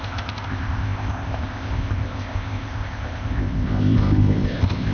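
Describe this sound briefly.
Road traffic going by on the street, a steady rumble.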